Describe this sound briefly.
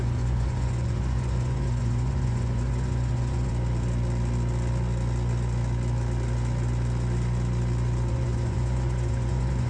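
Boat motor running steadily at a constant speed, a continuous low engine hum that does not change in pitch or level.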